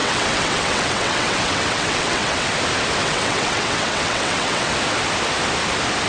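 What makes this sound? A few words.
tape static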